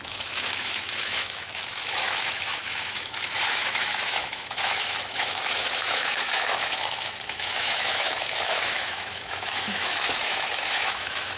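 Clear plastic bag crinkling and crackling in irregular bursts as laser-cut birch wood pieces are slipped inside and the plastic is handled around them.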